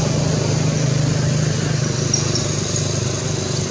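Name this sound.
traffic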